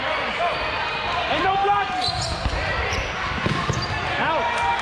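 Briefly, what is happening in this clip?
Players' voices shouting and talking over one another in a large gym, with rubber dodgeballs thudding on the hardwood court at irregular moments during play.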